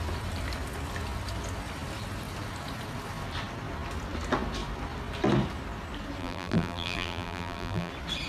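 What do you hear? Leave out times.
Water from a salon shower sprayer running over long hair into a backwash basin.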